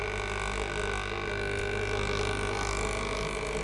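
Ticker timer buzzing steadily, its vibrating arm striking dots onto the paper tape as the trolley is pulled along the track. A single short knock sounds near the end.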